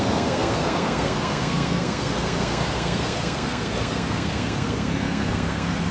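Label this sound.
ambient noise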